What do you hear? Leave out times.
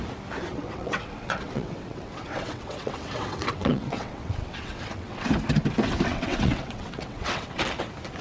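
Cardboard box, foam and bagged tow mirror being handled during unpacking: rustling of packaging with scattered knocks and clicks.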